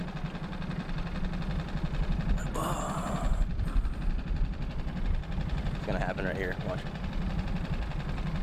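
Outboard motor running steadily at low trolling speed, with wind on the microphone and a brief rush of noise about two and a half seconds in.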